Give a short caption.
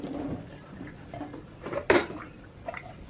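Washing up food at a stainless-steel kitchen sink: a plastic bag crinkling.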